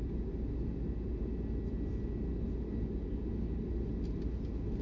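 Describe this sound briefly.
Jet airliner cabin noise in flight: the steady drone of the engines and rushing air heard from a window seat beside the wing, heavy in the low end, with a faint steady high whine.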